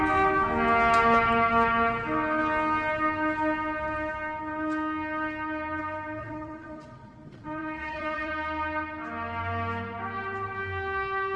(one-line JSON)
{"title": "Crematorium, Strasnice", "date": "2011-03-28 12:10:00", "description": "Funeral Celebration of Ladislav Novak, famous stopper of Dukla Praha FC who was big star in 50ies and 60ies and in the silver team at the world cap in Chili.", "latitude": "50.08", "longitude": "14.48", "altitude": "242", "timezone": "Europe/Prague"}